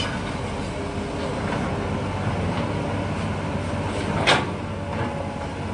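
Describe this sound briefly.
Komatsu PC200 hydraulic excavator's diesel engine running steadily as it digs, with occasional sharp knocks of the bucket against rock.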